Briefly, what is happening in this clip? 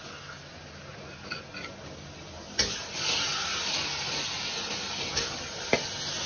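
Hot stir-fry sizzling in a wok while a metal ladle scrapes it out onto a plate, with sharp clicks of the ladle against the wok now and then.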